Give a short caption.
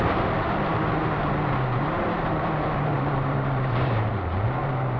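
Opel Ascona race car engine at full throttle, heard from inside the cabin.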